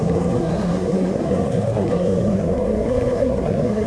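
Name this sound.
quadcopter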